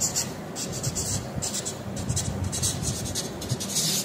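Marker pen writing on a sheet of paper: a string of short, soft scratching strokes as words are written out by hand.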